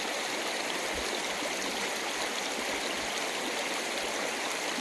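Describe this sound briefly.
Shallow river water running steadily over stones and gravel, an even rushing babble that does not change.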